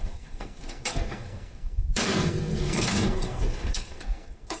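Kitchen oven door opened and shut with several clatters and knocks as a glass baking dish goes onto the rack, then a beep from the oven's control panel near the end.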